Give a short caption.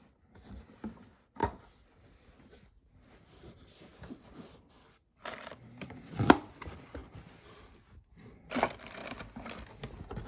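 Packaging being handled and torn open.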